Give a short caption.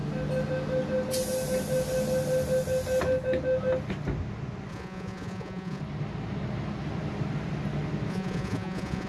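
MTR M-Train stopped at a platform.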